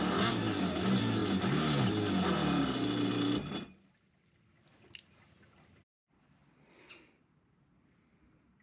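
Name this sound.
jet ski engine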